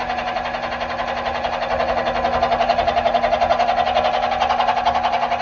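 Grizzly 7x14 mini lathe running with its cutting tool fed into a workpiece in the chuck: a steady motor and gear whine with a fast, even pulsing, getting louder about one and a half seconds in as the cut goes on.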